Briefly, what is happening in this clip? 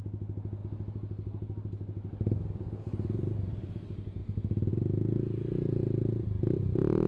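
Yamaha sport bike's engine through a Ronin Black Katana three-mode aftermarket exhaust freshly repacked with glass wool: idling low.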